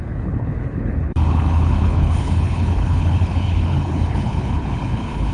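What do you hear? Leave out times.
Road vehicle engine noise.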